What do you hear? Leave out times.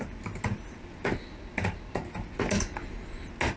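Typing on a computer keyboard: slow, uneven keystrokes, each a short click.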